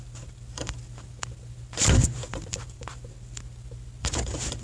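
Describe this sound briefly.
Handling noise from a phone camera being picked up and repositioned: scattered clicks, scrapes and rustles against its microphone.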